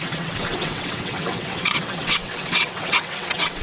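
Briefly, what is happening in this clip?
Chopping.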